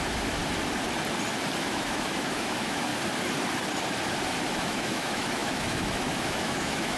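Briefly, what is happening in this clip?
Shallow rocky stream rushing over stones and down a small cascade.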